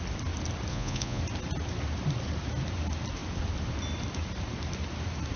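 Steady downpour of rain mixed with small hail pellets hitting a wet deck and railing: a continuous hiss sprinkled with many sharp little ticks.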